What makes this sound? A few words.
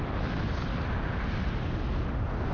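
wind noise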